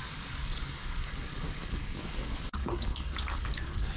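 Hot cooking oil sizzling in a frying pot, a steady hiss. After a brief dropout a little past halfway, the hiss carries on with scattered small pops and crackles.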